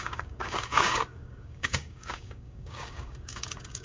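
Packaging being handled: a paper mailer bag and a plastic sleeve rustling and crinkling. The loudest rustle comes about a second in, followed by a couple of light clicks and more crinkling near the end.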